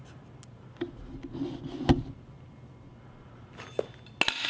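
Handling noises from the Tornador cleaning gun and its air hose: a low scraping rumble ending in a sharp knock about two seconds in, a single click near four seconds, then a brief metallic clatter near the end.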